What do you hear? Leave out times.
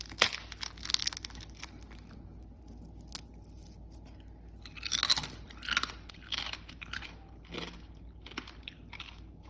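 Crisp crackling skin of an oven-roasted pork leg (crispy pata) crunching and cracking as fingers break and tear it apart. The sharp crackles come in two spells.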